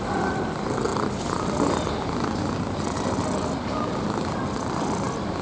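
Ginger cat purring steadily and contentedly as its chin and head are scratched.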